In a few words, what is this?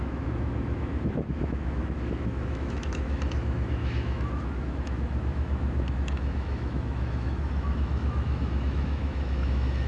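engine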